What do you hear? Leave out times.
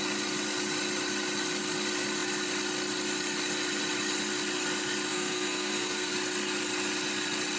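Metal-cutting band saw running with its blade in a golf ball held in the vise jaws.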